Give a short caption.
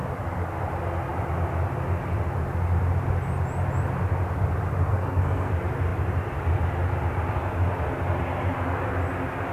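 ATR 42 twin-turboprop airliner's engines and propellers running at taxi power as it taxis.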